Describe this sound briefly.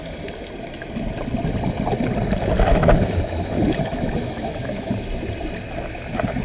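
Muffled underwater sound through a camera housing.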